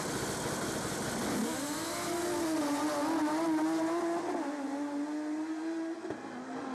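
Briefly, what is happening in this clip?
Two drag-racing cars at full throttle down a quarter-mile strip: loud engines running hard, the engine note dipping and climbing again several times as they pull away.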